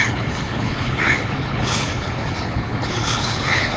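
Three short bird calls, one at the start, one about a second in and one near the end, over faint low background noise.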